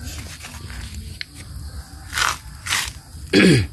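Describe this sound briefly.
Soft crunching and rustling of a hand working the potting soil in a plastic nursery pot.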